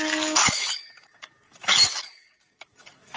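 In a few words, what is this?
power tool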